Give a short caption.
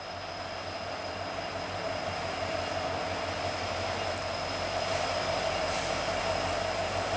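Norfolk Southern diesel freight locomotives passing close by.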